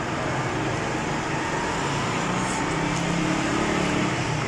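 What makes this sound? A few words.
eating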